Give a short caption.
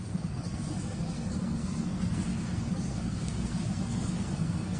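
Steady low rumble, with faint scattered high ticks over it.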